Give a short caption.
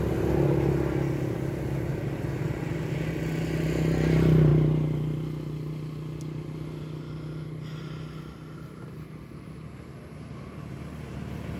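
Motor vehicles passing one after another, each engine swelling as it approaches and fading as it goes by, about four pass-bys.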